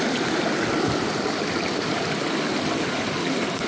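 Shallow creek running over bedrock and stones: a steady rush of water, with one short click near the end.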